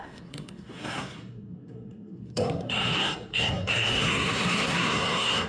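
Power drill running, drilling holes in a 6061 aluminum sheet panel out to 10-32 tap-drill size. It starts nearly two and a half seconds in with a short burst, then a longer run of about two seconds and a couple of shorter bursts, its whine wavering as the bit cuts through.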